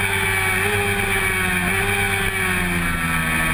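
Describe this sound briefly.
Honda CBR400RR inline-four engine heard on board at racing speed: high revs on the straight.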